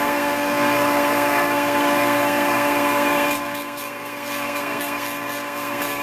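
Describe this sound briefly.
Dremel rotary tool on its lowest speed spinning a coarse sanding drum, a steady motor whine.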